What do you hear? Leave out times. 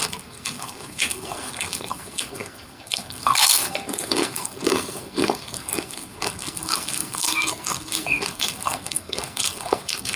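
Close-up eating sounds of a person eating rice, chicken curry and papad by hand: chewing and biting with repeated short crunches and clicks.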